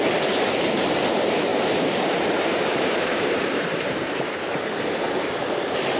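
Ocean surf washing onto a beach, a steady rushing noise, with wind on the microphone.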